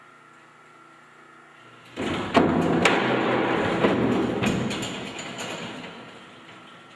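A giant Jacob's ladder of plywood panels joined by straps cascading over: a sudden loud clatter of boards flipping and knocking against each other, with a few sharp knocks, starting about one and a half seconds in and dying away over about four seconds.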